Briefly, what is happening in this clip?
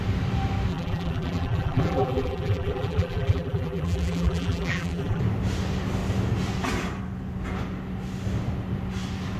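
Hammer blows on a large Canadian circular saw blade lying on a saw bench.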